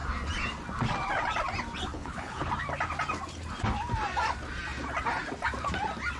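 Mixed farmyard poultry flock of turkeys, ducks and chickens clucking and calling while feeding, many short overlapping calls, with a louder sharp call about three and a half seconds in and another at the very end.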